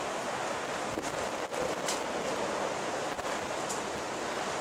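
Steady rush of storm wind and rain, with a few brief crackles.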